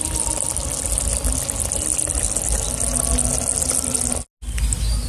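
Prawn curry simmering in a steel wok, with a steady bubbling hiss. The sound cuts out for a moment about four and a half seconds in.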